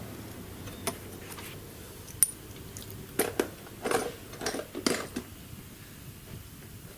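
Scattered light metallic clinks, taps and clicks of hand tools and small car parts being handled, with a sharp click about two seconds in and a cluster of louder knocks in the middle.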